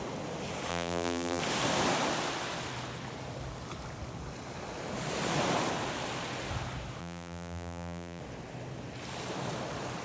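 Small waves lapping and washing up a sandy shore. The wash swells and fades every three to four seconds.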